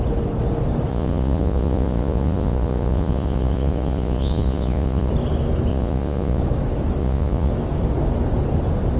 Soundscapes > Nature
Along the bike trail in Gulf State Park, Gulf Shores, Alabama, 6AM. birdsong, crickets, insects.